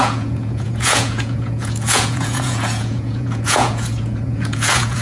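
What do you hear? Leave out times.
Cleaver chopping through a bunch of green onions on a cutting board.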